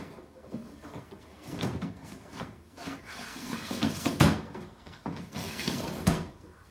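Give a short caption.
Plastic snake tubs being slid onto the shelves of a stainless-steel Freedom Breeder 1030 reptile rack, one after another: short sliding scrapes and sharp knocks of plastic on metal, a few of them loud.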